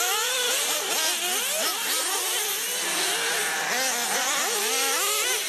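Several radio-controlled off-road race cars running together, their motors revving up and down in overlapping rising and falling whines.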